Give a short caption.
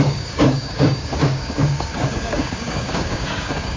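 Sierra Railway No. 3, a 4-6-0 steam locomotive, passing close by.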